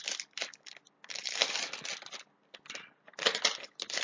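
Foil trading-card booster pack wrapper crinkling as it is torn open and crumpled by hand, in irregular bursts, the longest lasting about a second.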